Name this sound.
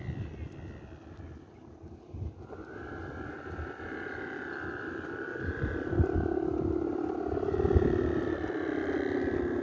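kite hummer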